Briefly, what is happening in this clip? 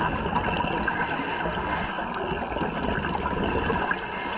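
Scuba breathing through a regulator underwater.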